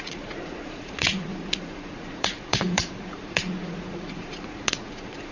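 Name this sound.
tapping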